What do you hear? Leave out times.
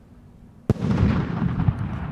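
Sky shot aerial firework: the shell goes up with a hiss.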